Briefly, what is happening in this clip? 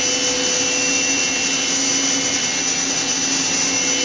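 Okuma MB-5000HII horizontal machining center with its spindle spinning at high speed and the tool cutting a small workpiece: a steady high whine with several pitches over a constant rushing hiss.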